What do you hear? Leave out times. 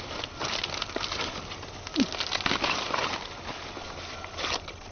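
Ears of corn snapped off the stalks by hand: irregular sharp cracks amid the swishing and rustling of dry corn leaves and husks.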